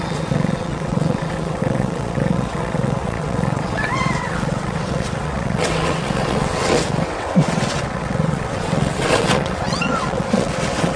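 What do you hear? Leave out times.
Snowshoe Siamese mother cat purring steadily, her purr pulsing evenly in and out, while she tends her newborn kittens.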